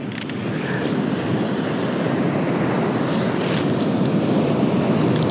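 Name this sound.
ocean surf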